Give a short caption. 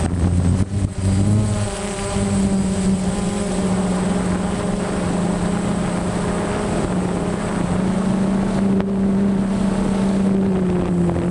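DJI Phantom quadcopter's motors and propellers buzzing steadily, heard close-up from the camera mounted on the drone itself.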